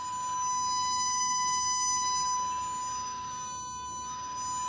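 A steady 1 kHz sine-wave test tone from a small 8-ohm speaker driven by a breadboard three-stage transistor audio amplifier. The pitch holds while the loudness rises, dips about four seconds in, and rises again as the volume potentiometer is turned.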